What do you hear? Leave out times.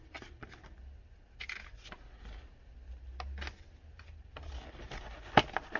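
Unpacking noise: a cardboard box, a foam packing insert and a paper manual being handled, rustling and scraping.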